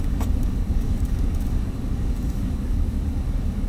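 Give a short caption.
A car's engine and road noise heard from inside the cabin: a steady low rumble while driving at low speed, with a couple of faint clicks.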